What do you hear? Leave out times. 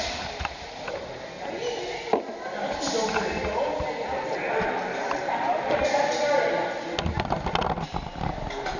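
Background chatter of many voices in a large, echoing gym.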